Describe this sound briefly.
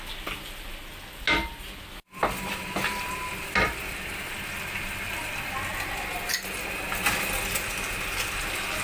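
Bacon and cream sauce sizzling in a nonstick wok while a wooden spatula stirs and tosses penne through it, with frequent sharp knocks of the spatula against the pan.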